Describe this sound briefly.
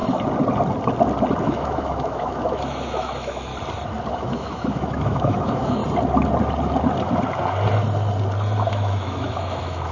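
Underwater recording of a scuba diver breathing on a regulator: exhaled bubbles bubbling and crackling around the microphone.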